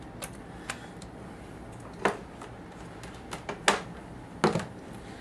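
Scattered sharp clicks and knocks, about seven of them, from a USB thumb drive being plugged into a laptop's USB port and the laptop being handled and clicked to open the drive.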